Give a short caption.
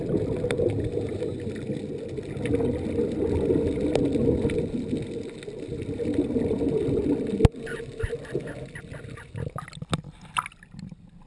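Muffled rushing and bubbling of scuba exhaust bubbles and water, heard through a GoPro's underwater housing during the ascent.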